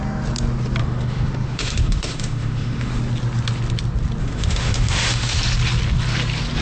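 A small engine idling steadily, with scattered clicks and knocks and a brief rustle a little past halfway.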